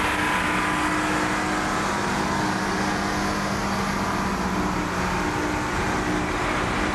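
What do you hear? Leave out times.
Heavy diesel trucks driving past one after another, their engines running loud and steady.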